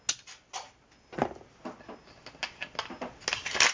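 Metallic clicks and clacks of a Lone Wolf Glock-pattern pistol being reassembled and function-checked by hand, with the parts and slide going together. The clicks are scattered, with a quick run of them near the end.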